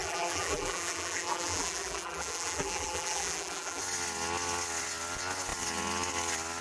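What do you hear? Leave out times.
Backpack brush cutters running hard while cutting undergrowth and ferns.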